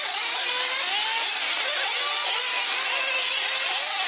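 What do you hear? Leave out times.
Several 1/8-scale radio-controlled off-road cars racing together, their motors' overlapping whines rising and falling in pitch as they accelerate and slow through the corners.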